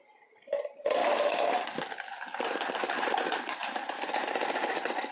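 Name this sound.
ice cubes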